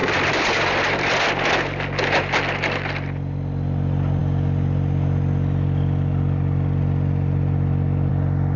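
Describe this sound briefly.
Small forklift's engine running steadily at an even pitch while it carries a raised load of timber planks.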